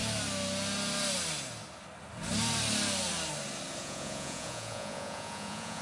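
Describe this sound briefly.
Off-road 4x4 truck's engine revving hard in bursts as it climbs a muddy slope.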